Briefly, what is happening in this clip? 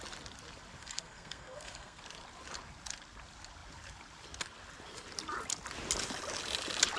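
Spinning rod and reel being cast and reeled in over wind on the microphone and moving creek water.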